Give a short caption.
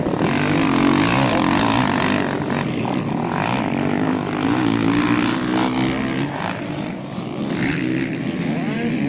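Motocross dirt bikes riding the track, engines revving up and shifting through the gears again and again. The sound swells and dips as the bikes come near and move away.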